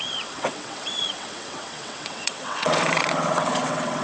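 Two short, high squeaks about a second apart, then a motor vehicle engine running steadily that starts abruptly about three seconds in.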